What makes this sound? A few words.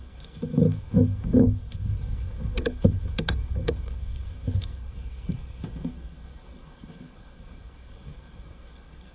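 spray can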